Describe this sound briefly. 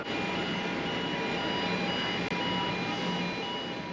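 Steady running of heavy port vehicles and machinery.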